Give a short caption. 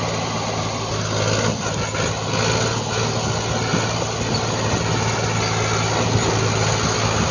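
Ford 4600 tractor's three-cylinder diesel engine running steadily under load, pulling a trolley heavily loaded with sugarcane.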